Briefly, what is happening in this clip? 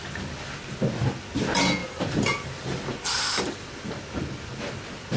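Kitchen clatter.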